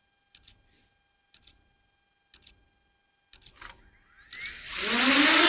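A few faint clicks about once a second, then a DJI Mini 2 drone's propellers spin up about four and a half seconds in, rising to a loud whirring buzz with a steady hum.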